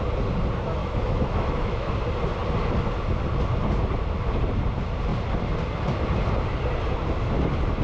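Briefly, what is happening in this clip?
Express passenger train running along the line, heard from aboard a coach: a steady rumble of wheels on the rails with a continual clickety-clack of rail joints.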